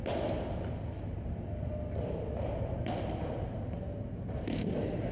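Sharp knocks of a padel ball: one just after the start, one about two and a half seconds in and a quick double knock near the end, over a steady low hum.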